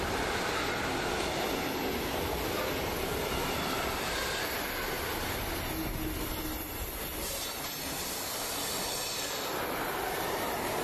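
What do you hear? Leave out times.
Siemens Vectron electric locomotive passing close by at the head of a freight train.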